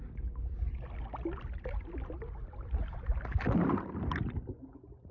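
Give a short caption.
Pool water sloshing and splashing around a phone held at the surface.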